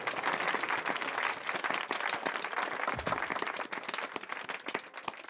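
A small group applauding, the clapping slowly dying away.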